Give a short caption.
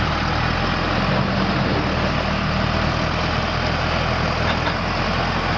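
A Case 570M XT tractor's four-cylinder diesel engine running steadily, its pitch shifting a little at times.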